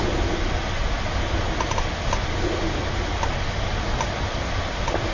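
Computer mouse clicks: about eight short, sharp clicks spread irregularly, some in quick pairs, over faint steady background noise.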